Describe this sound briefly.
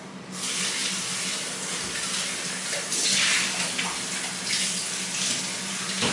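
Water running from a kitchen tap into a sink, splashing in uneven spurts that stop and start.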